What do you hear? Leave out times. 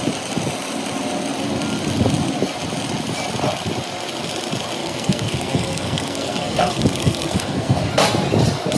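Metalworking workshop noise.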